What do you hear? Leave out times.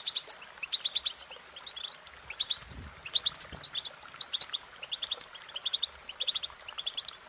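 European goldfinch singing: a fast, continuous twittering of short high chirps and trills.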